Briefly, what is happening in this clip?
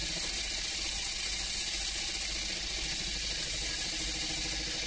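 Stuart S50 single-cylinder model mill engine running on compressed air fed from a hand-held air gun: a loud, steady hiss of air over a fast, even beat from the engine.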